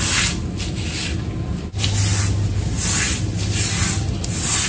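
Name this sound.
footsteps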